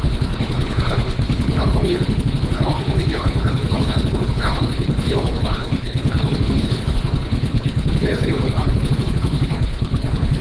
塘岐村, Beigan Township - In the Street
In the Street, A small village
福建省, Mainland - Taiwan Border